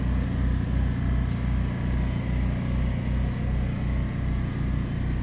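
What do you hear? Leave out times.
Steady low mechanical hum with a fast, even throbbing pulse.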